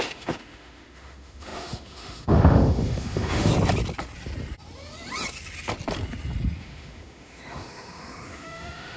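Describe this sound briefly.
RC monster truck driven fast on asphalt: its motor whines up and down in pitch as it accelerates and slows, with tyre squeal and scrabbling.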